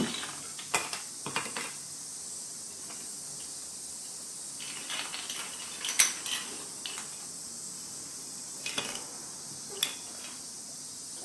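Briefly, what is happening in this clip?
Plastic toy bricks clattering and knocking against each other and a wooden floor in scattered clicks.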